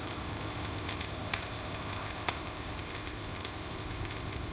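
Steady low electrical hum with light background hiss, and a couple of faint clicks about one and a half and two and a half seconds in.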